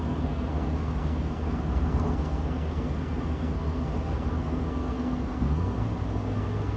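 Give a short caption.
Mazda Miata's four-cylinder engine running at cruising speed with the top down, under heavy wind and road rumble.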